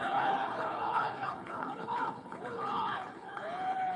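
Several men's voices shouting overlapping calls across a cricket field as the batsmen run between the wickets, some calls drawn out and held.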